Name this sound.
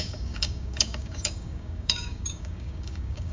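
ratchet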